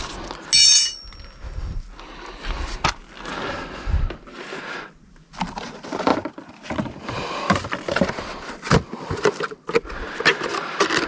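Metal hand tools being handled: a sharp metallic clink that rings briefly about a second in, followed by scattered knocks and clatter of tools and parts being moved.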